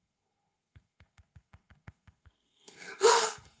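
Rapid soft taps of a finger on a phone's touchscreen, heard through the phone as dull thumps about six a second, from fingers too slick with lotion to work the stop button. A loud, sharp gasp breaks in about three seconds in.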